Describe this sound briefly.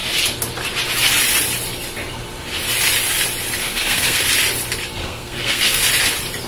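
Whole wheat grain being scooped from a paper sack.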